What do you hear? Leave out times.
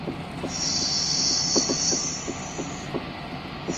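Wheels of an older CX Stockholm metro train squealing on the rails as it runs.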